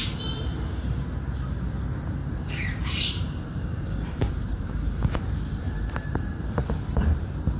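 Pigeon moving in a wire cage: a couple of short high squeaks and rustles in the first few seconds, then a run of about a dozen sharp clicks and taps in the second half.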